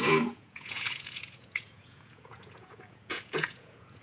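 Hand pump being worked, water pouring and splashing onto a stone slab for under a second. It then drops to a few faint drips and small splashes.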